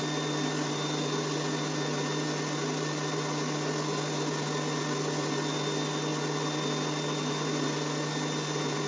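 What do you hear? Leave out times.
Homemade electric air blower running steadily, pushing air up a pipe to hold a ball floating in the airstream.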